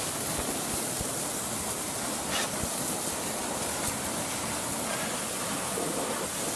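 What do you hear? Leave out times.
Pressure washer's high-pressure water jet spraying onto a truck's tyres, wheels and body panels: a steady hiss of spray with a few brief, louder spatters as the jet strikes the surfaces.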